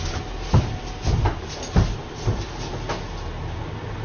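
Footsteps and a few scattered light knocks, one every half second or so, over a low steady hum.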